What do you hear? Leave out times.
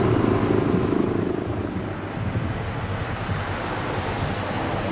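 Road traffic as police vans and motorcycles drive past: engine hum and tyre noise.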